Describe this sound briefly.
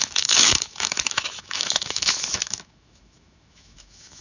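Foil wrapper of a Pokémon XY Evolutions booster pack crinkling and being torn open by hand.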